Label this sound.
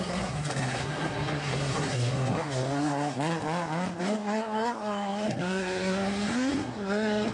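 rally car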